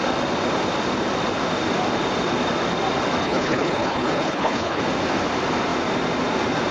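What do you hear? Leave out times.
Electric motors driving large water pumps through multi-groove V-belts, running with a loud, steady din and a faint high whine.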